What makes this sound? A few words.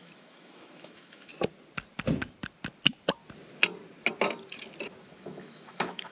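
food handling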